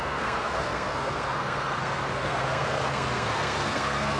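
Motorway traffic noise: a tanker lorry and cars passing at speed, a steady rush of tyres and wind with a low engine hum underneath.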